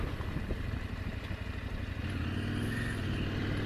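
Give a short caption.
Motorcycle engine running at a steady note while riding along a gravel road.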